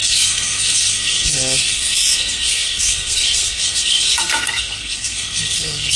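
Continuous twittering chatter of a large flock of budgerigars in a breeding aviary, many birds calling at once. A sharp knock comes about four and a half seconds in, over a steady low hum.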